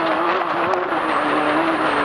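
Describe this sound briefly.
Off-road race vehicle driving on a dirt trail, heard from a hood-mounted camera: the engine runs at fairly steady revs with small rises and dips, under a constant rushing noise.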